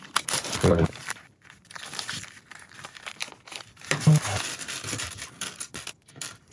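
Plastic bags of toy building blocks crinkling and rustling as they are handled and torn open, in irregular bursts.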